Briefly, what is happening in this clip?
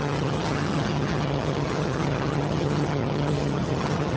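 Pro-Drive surface-drive mud motor running steadily at speed, with a steady low engine drone under water rushing past the hull and wind buffeting the microphone.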